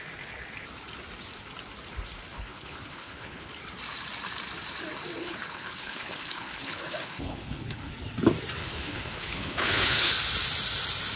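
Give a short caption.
Shredded cabbage, carrot and cauliflower frying in a granite-coated pan, sizzling while a wooden spatula stirs and scrapes them.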